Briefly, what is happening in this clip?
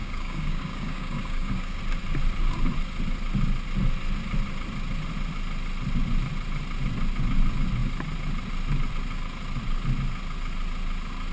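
Land Rover Defender 110's engine running steadily at low revs as the truck creeps down a rocky dirt track, with irregular low thumps from the wheels and suspension going over the bumps.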